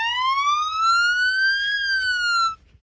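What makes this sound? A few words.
siren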